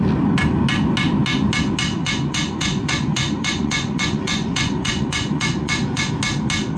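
Hand hammer forging forge-heated steel on an anvil: a steady run of ringing strikes, about three and a half a second, starting about half a second in, over a steady low rumble.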